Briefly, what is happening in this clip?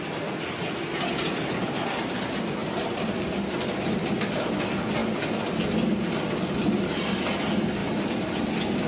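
Heavy-duty single-shaft shredder of a cable granulator line running, its toothed rotor chewing scrap optical fibre cable against the fixed comb knives. A steady, loud machine drone with dense rattling of material being cut.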